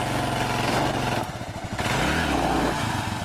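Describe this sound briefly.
Kawasaki KLR650 single-cylinder engine revving hard under heavy load as the loaded bike claws up a loose, rocky climb, its rear tyre spinning and throwing dirt.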